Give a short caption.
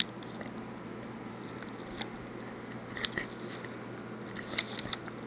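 Steady low hum and hiss of an open recording microphone, with a few small sharp clicks scattered through it.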